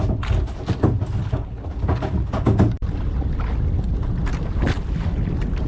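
Wind buffeting the microphone aboard a small fishing boat at sea, a loud low rumble throughout with scattered knocks and clatter.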